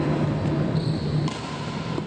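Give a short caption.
Badminton rally: sharp racket hits on a shuttlecock, about three in all, and two longer high squeaks of court shoes on the hall floor.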